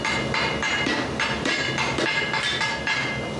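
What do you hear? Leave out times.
Blacksmith's hand hammer striking hot steel on an anvil in rapid, light blows, the anvil ringing after each.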